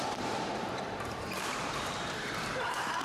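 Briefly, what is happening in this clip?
Badminton rally.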